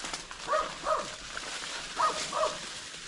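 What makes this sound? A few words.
dog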